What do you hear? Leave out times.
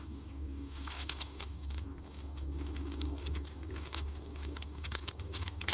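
A wire-mesh fish basket being hauled up out of the water on a rope: water splashing and dripping off it, with many light clicks and rattles from the wire mesh and the fish inside. A steady low hum runs underneath.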